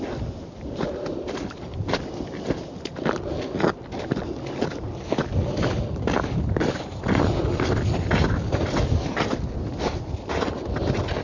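Footsteps on a snowy track, walking at about two steps a second, each step a short crunch.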